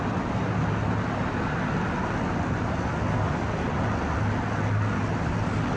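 Steady urban traffic rumble with a constant low hum underneath and no distinct events.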